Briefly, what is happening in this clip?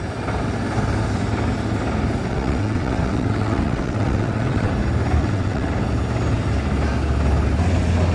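Sonalika tractor's diesel engine running steadily while its hydraulics move the crane boom and lower the post-hole auger.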